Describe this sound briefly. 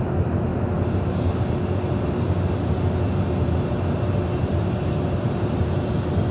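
Steady in-flight cabin noise of a KC-135 Stratotanker heard inside the boom operator's pod: a dense low rumble of engines and airflow with two steady hums.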